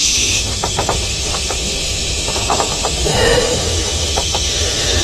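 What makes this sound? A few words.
carburetor parts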